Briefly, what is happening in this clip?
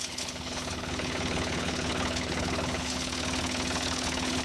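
Ford 555 backhoe's diesel engine starting almost at once and running steadily, its fuel system freshly bled of air after a filter change.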